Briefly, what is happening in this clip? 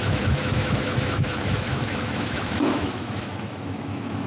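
Several electric table and stand fans running, giving a steady rush of moving air over a faint motor hum.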